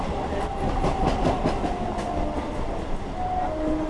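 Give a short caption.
Electric multiple unit (EMU) suburban train heard from on board, running at speed, with a dense rumble and the wheels clattering over rail joints.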